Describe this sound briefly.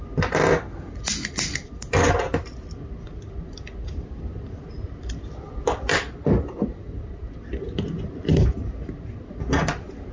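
Scattered clicks and taps of the small metal and plastic parts of a butane micro torch being handled and fitted back together.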